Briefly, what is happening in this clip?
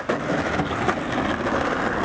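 Skateboard wheels rolling and grinding on concrete, broken by sharp clacks of the board popping and landing.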